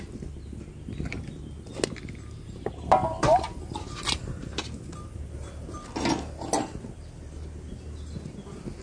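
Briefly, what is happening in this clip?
Scattered clinks and knocks of metal pans and a metal serving tray being handled while flatbreads are dipped in melted butter and stacked.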